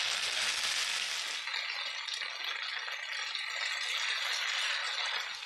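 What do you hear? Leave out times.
Onion, green peas and cubed chayote roots frying in oil in a nonstick wok, sizzling steadily with the occasional scrape and knock of a spatula stirring.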